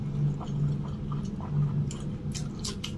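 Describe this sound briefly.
Close-up eating sounds: wet chewing and mouth clicks while eating rice and curry by hand, with fingers squishing rice into the gravy, over a steady low hum.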